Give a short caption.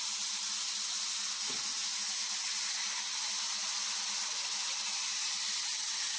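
Hot-air welder for PVC-coated duct hose running: a steady hiss of hot air from its nozzle over a low steady machine hum.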